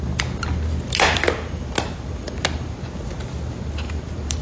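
A few faint clicks and snaps of hands handling a small rotary tattoo machine and pulling a rubber band off it, the loudest quick cluster about a second in, then single clicks.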